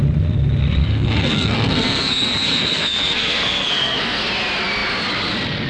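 A jet aircraft passing overhead. A low rumble gives way, about a second in, to a loud roar with a high whine that falls steadily in pitch as the plane goes by.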